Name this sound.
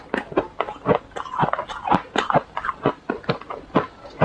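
ice chewing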